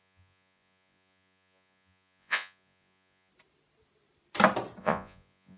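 A few sharp kitchen clicks and knocks of a metal fork against a ceramic plate: one sharp click about two seconds in, a faint tick, then a quick cluster of knocks near the end.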